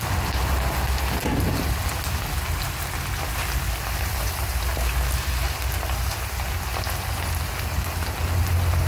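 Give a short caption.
Eggplant slices frying in olive oil in a stainless steel pan: a steady sizzle with scattered small crackles and pops.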